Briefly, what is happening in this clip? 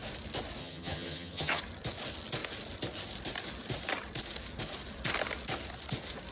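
Fingertips driven again and again into a drum of gravel and small rocks.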